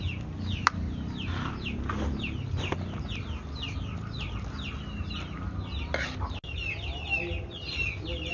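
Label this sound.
chicks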